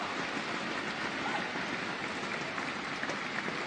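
Arena crowd applauding after a point, a steady clatter of clapping.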